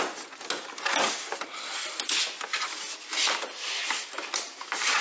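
The Ford Ranger T6's plastic top tray over the grille being handled and pressed back into its clips: a handful of sharp plastic clicks and knocks about a second apart, with plastic scraping and rubbing under the hands in between.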